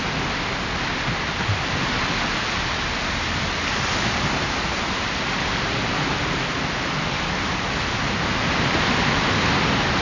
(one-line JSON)
{"title": "石朗, Lüdao Township - sound of the waves", "date": "2014-10-30 12:40:00", "description": "sound of the waves\nZoom H2n MS +XY", "latitude": "22.65", "longitude": "121.47", "altitude": "8", "timezone": "Asia/Taipei"}